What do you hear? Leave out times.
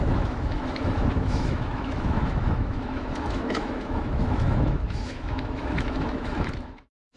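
Wind rushing over the camera microphone and mountain-bike tyres rolling on tarmac at speed, with occasional small clicks and rattles from the bike.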